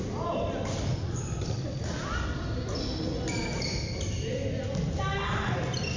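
Indoor pickleball rally: paddles knocking the plastic ball back and forth, with sneakers squeaking on the hardwood gym floor, in a large reverberant hall. The squeaks come as many short high chirps, one rising squeak near the end.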